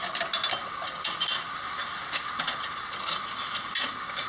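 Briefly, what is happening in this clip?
Scattered metallic clicks, clinks and knocks from a hand tool working at the lower wheel of a homemade metal bandsaw frame while the frame is handled.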